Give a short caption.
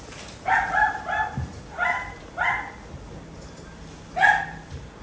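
Small dog barking in quick, high-pitched yaps, about a dozen in short runs of two to four.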